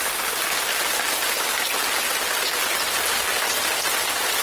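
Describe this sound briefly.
Heavy rain falling hard: a dense, steady hiss flecked with the ticks of individual drops.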